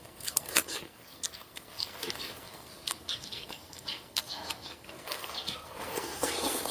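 Eating sounds: a metal spoon clicking and scraping against stainless steel bowls, with scattered irregular clicks and a stretch of slurping or chewing near the end.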